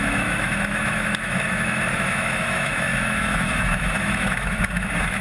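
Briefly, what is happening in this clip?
AMCA national speedway car's engine heard from inside the cockpit at race pace.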